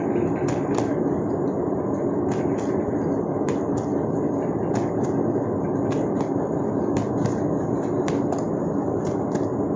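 A tarot deck shuffled by hand: a steady soft rustle of cards sliding against each other, with light irregular clicks as cards snap and tap together, about one or two a second.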